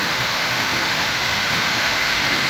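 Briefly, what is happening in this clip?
Model freight train running on a layout track: the wheels of a long string of model freight wagons rolling over the rails, a steady, even rushing noise.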